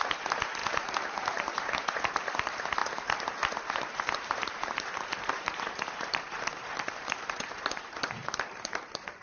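Auditorium audience applauding, a dense mass of many hands clapping that thins out in the last second or so.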